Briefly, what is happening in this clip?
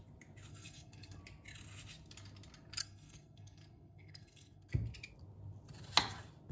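Kitchen knife slicing raw potatoes on a wooden cutting board.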